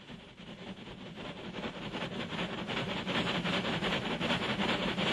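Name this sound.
steam locomotive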